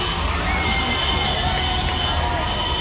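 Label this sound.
police siren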